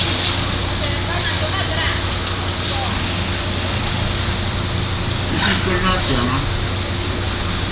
椰油村, Koto island - Small tribes
Small tribes, Traffic Sound, Yang calls
Taitung County, Taiwan, October 2014